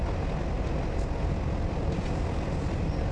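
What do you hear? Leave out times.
Passenger train running along the track, heard from inside the carriage: a steady rumble of wheels and running noise.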